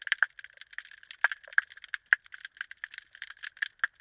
Gáldar, Gran Canaria, underwater calm
hydrophones in the calm creek
Gáldar, Las Palmas, Spain, 25 January, 16:30